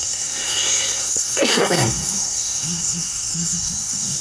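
A single short cough about one and a half seconds in, over a steady high chirring of crickets.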